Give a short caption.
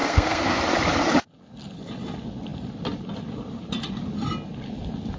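A small stream running over stones, a steady rush of water.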